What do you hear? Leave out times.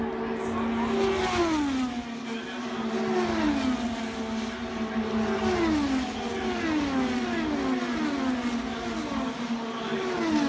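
IndyCar race cars' twin-turbo V6 engines passing one after another at racing speed, each engine note dropping in pitch as the car goes by, about twenty passes in all over a steady hum.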